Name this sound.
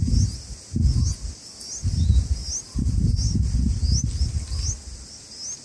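bird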